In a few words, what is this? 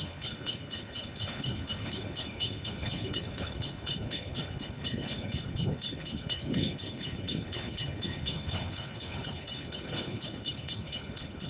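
crossing bell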